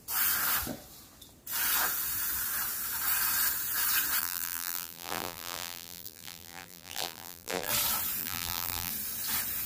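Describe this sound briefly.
Aerosol throttle-body cleaner sprayed in several long bursts of steady hiss, with short pauses between, to clean the throttle body.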